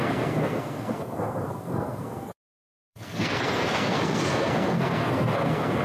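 Controlled demolition of the Supertech twin towers: the long, rolling rumble of a high-rise tower collapsing. It drops out for about half a second near the middle, then comes back in suddenly and loud and slowly fades.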